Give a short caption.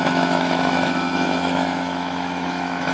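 The Storch's Rotax 582 two-stroke twin engine and propeller running steadily at taxi power.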